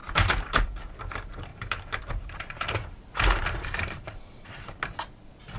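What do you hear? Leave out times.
Irregular small clicks and clatters of OO gauge model railway coaches being handled and slid along the track by hand.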